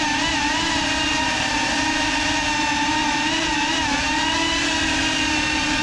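FPV quadcopter's electric motors and propellers whining steadily in flight, the pitch wavering slightly a few times as the throttle changes.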